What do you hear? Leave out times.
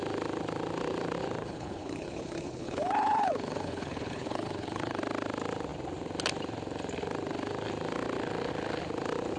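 ATV engines running hard at race pace, heard through a helmet camera with wind and buffeting on the mic.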